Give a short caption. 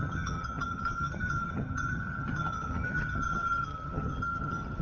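Small bells jingling steadily, a continuous ringing that shifts slightly up and down in pitch, typical of bells on livestock or pack animals.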